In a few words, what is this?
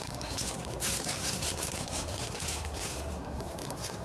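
plastic wrap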